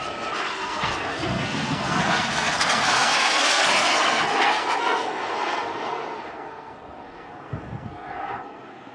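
Turbine engine of a radio-controlled model jet flying past, a loud rushing whine that swells to a peak around the middle and then fades.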